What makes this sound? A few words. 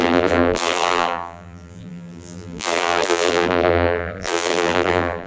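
pistol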